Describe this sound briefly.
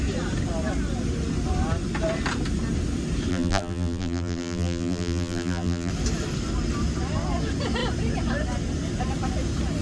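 Steady low rumble of a Boeing 767-300ER's economy cabin.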